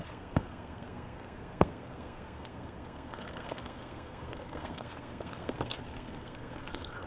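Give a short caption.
Milk being poured from a carton into a plastic jug of powdered gelato base.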